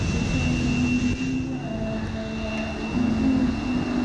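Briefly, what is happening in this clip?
Electric blender motor running steadily.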